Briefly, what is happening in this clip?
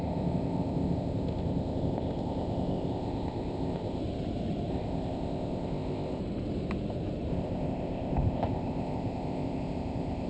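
Steady, muffled low rushing of the river's water, with a few small metallic clicks from the lip-grip and pliers as the fish is unhooked.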